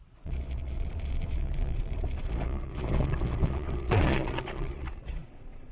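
Car driving, with a steady engine and road rumble. About four seconds in comes a sudden loud thump.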